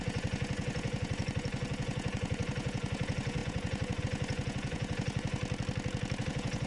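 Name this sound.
pump engine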